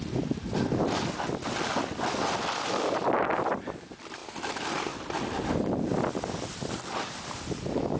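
Wind rushing and buffeting over the microphone during a fast downhill snowboard run, mixed with the hiss of boards carving through snow, swelling and easing with each turn.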